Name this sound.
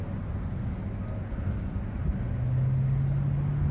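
wind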